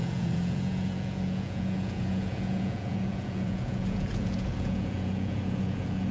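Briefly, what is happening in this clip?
Engine of a 1975 Dodge Bighorn tandem-axle tractor truck, heard from inside the cab while driving, pulling through the gears: its pitch rises and drops back several times.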